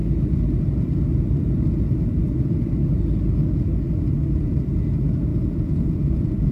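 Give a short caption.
Steady low rumble of a Boeing 737 airliner's cabin on final approach: jet engines and airflow over the extended flaps, heard inside the cabin.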